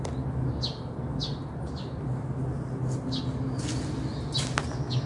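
A small bird calling in short, falling chirps, one every half second to a second, over a steady low hum, with a few sharp clicks near the end.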